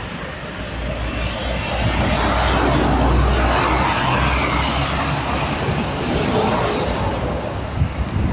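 Heavy truck's diesel engine running with a steady roar and low rumble, swelling to its loudest about halfway through and easing off a little.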